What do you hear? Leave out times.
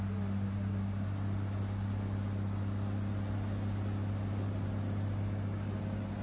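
A car running at a steady pitch, heard from inside the cabin: a steady low drone with a hiss over it.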